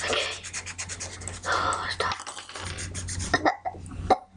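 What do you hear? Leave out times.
Felt-tip marker scrubbing on paper in fast back-and-forth strokes as an area is coloured in.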